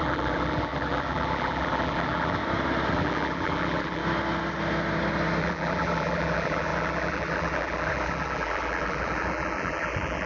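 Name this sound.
tractor engine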